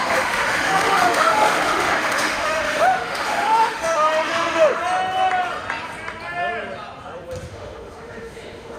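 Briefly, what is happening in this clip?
Indoor volleyball game in a reverberant gym: sharp knocks of ball contacts and play on the hardwood.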